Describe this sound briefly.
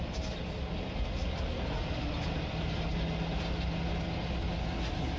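Scania L94UB bus's rear-mounted nine-litre five-cylinder diesel engine running hard under way, heard from inside the passenger saloon: a loud, steady low rumble.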